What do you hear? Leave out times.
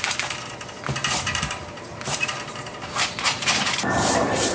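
Charcoal scratching on paper in rapid hatching strokes, thinning to a few separate strokes.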